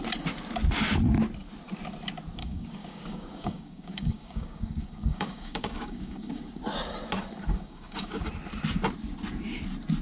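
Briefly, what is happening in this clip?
Irregular close-up clicks, taps and scrapes of hand work with small parts and tools.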